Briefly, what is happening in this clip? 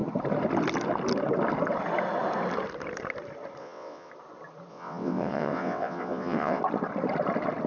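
Scuba regulator exhaust bubbles as a diver breathes out underwater.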